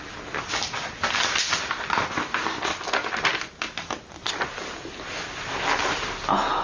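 Glossy magazine pages rustling and being handled and turned, a run of crisp crinkles and short crackles, mixed with the creak and rub of a leather jacket and leather trousers as she moves.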